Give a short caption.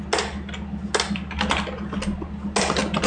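Typing on a computer keyboard: quick runs of keystroke clicks with short pauses between them, over a steady low hum.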